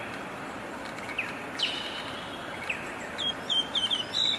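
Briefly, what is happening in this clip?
Small songbird calling.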